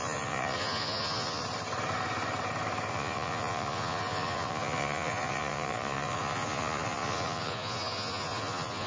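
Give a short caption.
VST Shakti 130 DI power tiller's single-cylinder diesel engine running steadily under load as its rotary tines churn the soil.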